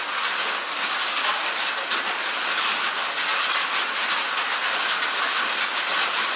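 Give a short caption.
Steady rain pattering: a dense, even hiss of many small drop ticks.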